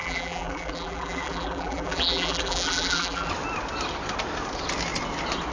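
Birds chirping in the background over a steady low outdoor hum, with a short warbling run of chirps about two seconds in, and a few faint small ticks.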